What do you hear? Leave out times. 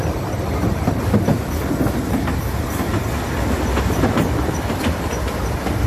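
Ffestiniog Railway narrow-gauge train running steadily, a continuous low rumble and rattle of wheels and carriages.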